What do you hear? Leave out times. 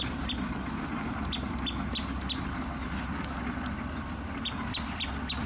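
Outdoor birdsong.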